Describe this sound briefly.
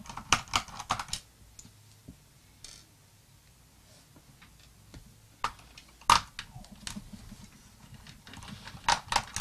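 Precision screwdriver working small screws out of the plastic bottom case of a Dell Inspiron M5010 laptop. Several bursts of rapid clicking and scratching, with single sharp clicks between them.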